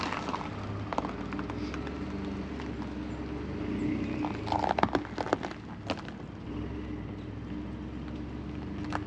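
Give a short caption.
Pickup truck engine running steadily under load as it starts to tow a travel trailer out across snow and bare ground.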